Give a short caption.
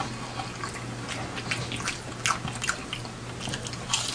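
Close-miked chewing of crispy fried seafood: irregular crunches and wet mouth clicks, with a few louder, deeper mouth sounds now and then. A faint steady low hum runs underneath.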